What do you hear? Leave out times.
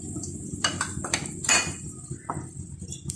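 Metal spoon clinking against ceramic bowls and a plate while minced-meat filling is scooped into a hollowed puff: a few scattered light clicks.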